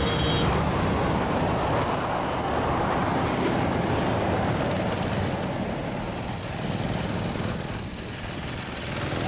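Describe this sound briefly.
Steady distant roar of an Airbus A330-243's Rolls-Royce Trent 700 jet engines as it lands and rolls out, mixed with road traffic noise and a few short vehicle horn toots.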